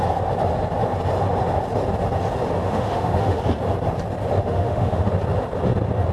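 Automated elevated subway train running along its track, heard from inside the driver's cab: a steady, even running noise, mostly low in pitch.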